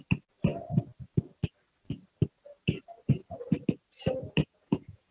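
Stylus tapping on a pen tablet during handwriting: an irregular run of short clicks and knocks, several a second.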